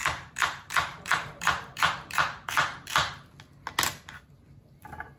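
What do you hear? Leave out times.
Kitchen knife slicing celery stalks on a plastic cutting board.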